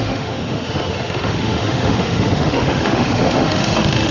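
Motorcycle engine running steadily beneath the rider, with the noise of surrounding street traffic.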